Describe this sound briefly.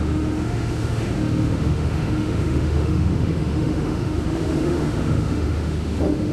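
Steady low hum of motor vehicle engines running, with road noise.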